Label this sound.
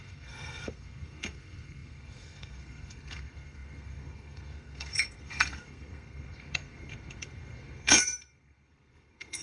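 metal parts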